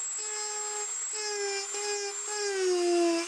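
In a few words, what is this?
rotary tool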